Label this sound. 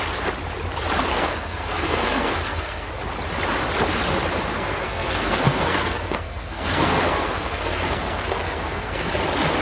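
sea waves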